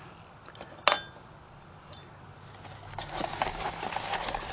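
A metal part of an outboard water pump repair kit set down on a wooden bench with one sharp, briefly ringing clink about a second in and a smaller tick a second later. From about three seconds in, rustling and crinkling of the cardboard kit box and packaging as parts are taken out.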